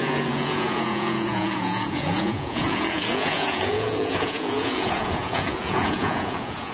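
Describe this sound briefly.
Racing boat engine running loud at a high, steady pitch that slowly sinks.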